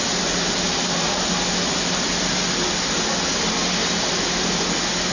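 BR Britannia class steam locomotive 70013 Oliver Cromwell standing with steam escaping: a loud, steady hiss that does not let up.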